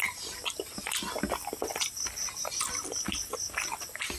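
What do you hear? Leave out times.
Close-up eating sounds: chewing and wet lip smacks, a rapid scatter of small clicks, with fingers squishing rice and dal against a steel plate.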